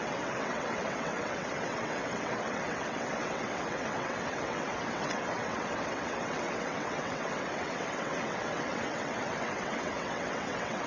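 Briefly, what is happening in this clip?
Steady rush of flowing water, a stream or small cascade.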